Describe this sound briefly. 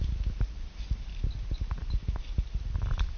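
Footsteps crunching irregularly over leaf litter and debris, with a steady low rumble on the microphone.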